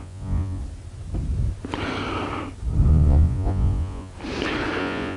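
A man breathing close to a headset microphone: about three audible breaths, with soft breath pops on the mic.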